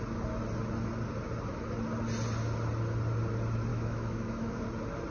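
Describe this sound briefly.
A New York City subway train standing at the platform, its onboard equipment humming steadily, the hum swelling and easing.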